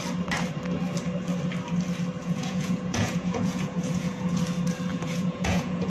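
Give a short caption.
Bread dough being kneaded by hand on a stone countertop.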